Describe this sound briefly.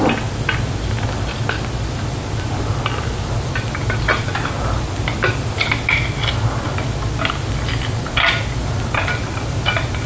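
Small irregular metal clicks and scrapes of a folding military trench shovel being handled while its screw locking collar is turned tight.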